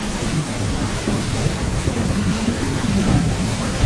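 Steady low rumble of courtroom room noise picked up by the live-stream microphone, with faint indistinct murmuring now and then.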